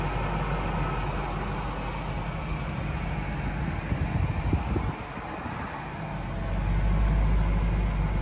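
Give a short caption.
Supercharged 5.4-litre V8 of a 2000 Ford F-150 SVT Lightning idling steadily.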